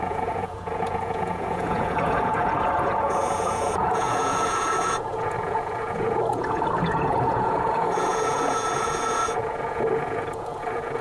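Scuba breathing heard underwater: a diver's regulator hissing and bubbling in two breaths, about five seconds apart.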